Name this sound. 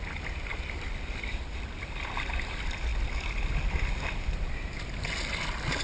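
kayak paddle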